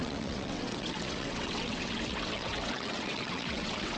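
Small decorative fountain: water splashing and trickling steadily.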